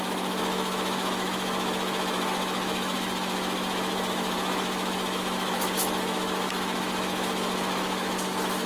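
Seventy-year-old 8 mm film projector running: a steady hum from its motor and fan with a low drone, and a few faint ticks past the middle.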